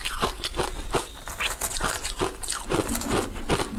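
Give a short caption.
Close-miked crunching and chewing of frozen ice chunks coated in green powder, a rapid run of sharp crunches as each spoonful is bitten through.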